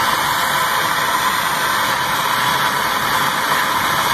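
Handheld torch flame burning with a steady hiss while it heats a rusted-on torsion bar key to free it.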